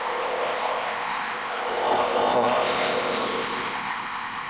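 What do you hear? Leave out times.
Honeybees buzzing at a hive entrance.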